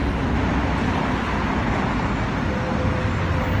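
Steady road traffic noise from cars and minibuses on a busy multi-lane city street, a continuous even rumble with no single vehicle standing out.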